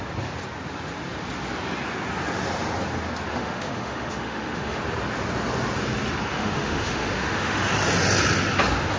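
Steady city road traffic noise with engine hum, swelling near the end as a small flatbed truck drives past close by.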